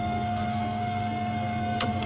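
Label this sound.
motor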